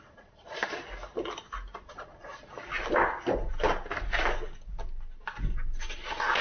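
Paper pages of a spiral-bound colouring book being turned by hand: a series of rustling, sliding paper sounds, several in a row, the loudest about three seconds in.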